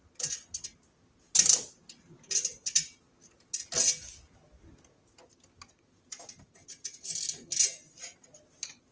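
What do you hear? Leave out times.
Electrical breaker panel cover being worked into place over the breakers.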